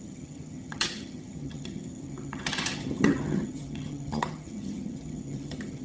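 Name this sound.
drag washers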